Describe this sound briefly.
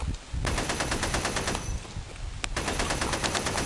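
Simulated machine-gun fire.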